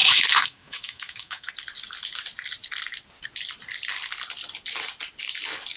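Trading cards and their foil pack wrapper being handled: a short rustle at the start, then faint, continuous crinkling and light ticking as cards are shuffled through.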